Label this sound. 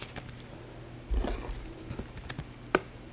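trading cards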